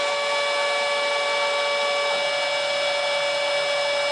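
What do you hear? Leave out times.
Homebuilt CNC machine carving wood: the spindle gives a steady high whine, and under it the stepper motors' tones step up and down in pitch as the axes move.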